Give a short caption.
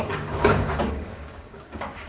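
GE Spacemaker stacked clothes dryer running with a faulty drum, a continuous low rumble broken by repeated scraping, squealing grinding strokes at uneven intervals. This is the grinding noise fault that the machine is being opened up to repair.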